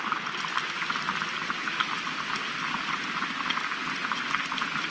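Steady night-time rainforest ambience: a dense, even crackling patter with many tiny ticks and no distinct calls.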